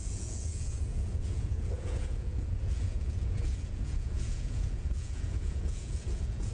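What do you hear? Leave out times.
Freight train cars rolling past: a steady heavy rumble of steel wheels on rail with rattling and clicks at the joints. Short high wheel squeals break in now and then.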